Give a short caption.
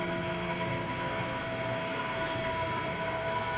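Ambient post-rock drone: a sustained chord of many steady tones that holds and slowly shifts.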